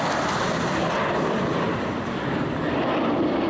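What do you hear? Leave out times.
Jet airliner engines.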